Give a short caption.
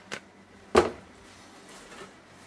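Kitchenware being handled: a few scattered knocks and clinks.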